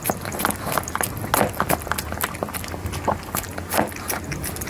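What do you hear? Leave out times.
A long-haired chihuahua licking and eating soft dog cake from a glass dish: a continuous run of short licking and mouth clicks.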